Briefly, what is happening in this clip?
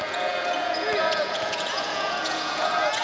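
Live basketball game sound: a ball bouncing on a hardwood court, with many voices calling out across the hall.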